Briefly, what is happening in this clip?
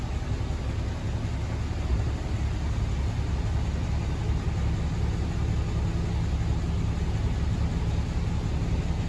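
Cummins X15 inline-six diesel engine idling steadily in a 2018 International LT truck.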